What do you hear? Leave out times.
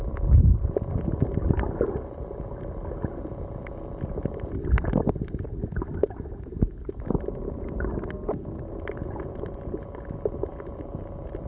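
Underwater sound from a camera held below the surface over a coral reef: a continuous muffled watery rush with scattered fine crackles.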